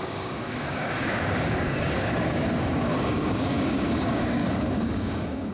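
Jet airliner turbofan engines running. The sound is steady and loud, grows louder about half a second in, and cuts off sharply near the end.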